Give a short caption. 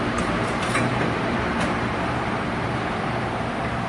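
1988 Okuma MC-4VA vertical machining center running with a steady hum.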